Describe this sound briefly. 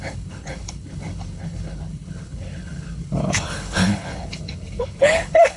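Stifled laughter with gasping, wheezy breaths over a steady low hum in the car cabin.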